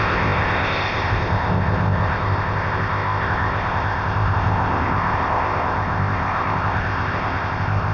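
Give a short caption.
Car engine idling at a standstill, a steady low drone, with road traffic passing.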